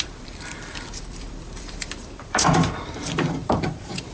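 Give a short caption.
Handling of a Wago 222 lever connector and stiff copper wires.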